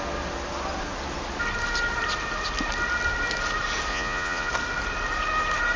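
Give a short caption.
A cat eating from a bowl at close range: small scattered clicks of chewing and licking. Over it runs a high, steady whistling tone that steps back and forth between a few pitches.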